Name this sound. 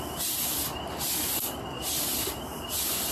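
quenching steel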